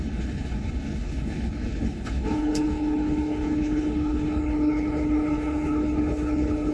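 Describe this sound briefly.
Train horn sounding three long blasts of several tones at once.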